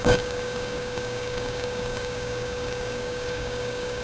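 A steady hum at one pitch, with a fainter higher tone above it, and one sharp click about a quarter of a second in.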